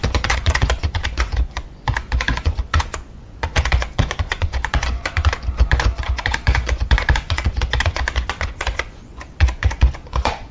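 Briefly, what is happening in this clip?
Computer keyboard typing.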